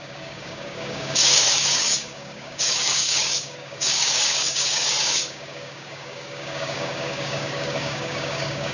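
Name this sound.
spray gun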